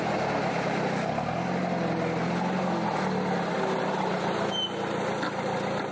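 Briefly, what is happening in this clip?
Toyota Hilux 3.0 turbo diesel engine working at low speed as the truck crawls over rock. The revs rise and fall again and again as the driver feeds throttle over the ledges.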